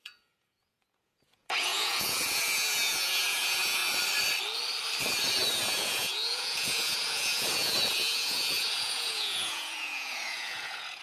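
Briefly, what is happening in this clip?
DeWalt angle grinder with a cut-off wheel cutting through a steel exhaust pipe: a loud, rough grinding whine whose pitch shifts as the wheel is loaded.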